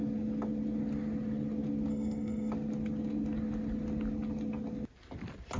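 A steady low mechanical hum with a few faint ticks, which cuts off suddenly about four and a half seconds in; a couple of sharp knocks follow near the end.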